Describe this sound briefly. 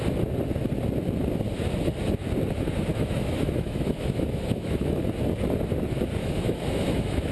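Suzuki GS500 motorcycle at a steady road speed: wind rushing over the microphone, with the air-cooled parallel-twin engine running evenly underneath.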